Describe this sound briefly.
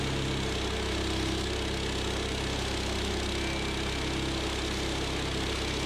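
Small gas engine of a Woodland Mills HM126 portable bandsaw mill running steadily as its band blade cuts through a pine log. The blade is dull.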